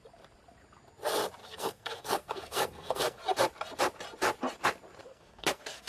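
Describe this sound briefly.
A large broad-bladed knife slicing a peeled bamboo shoot into thin shavings.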